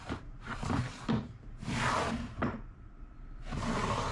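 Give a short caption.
Wooden drawers of a small desktop chest sliding open and shut: four wood-on-wood slides, three of them ending in a sharp knock as a drawer hits its stop.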